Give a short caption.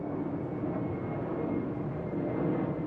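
Jet airliner passing low overhead: a steady engine rumble with a thin high whine that slowly drops in pitch as it goes over.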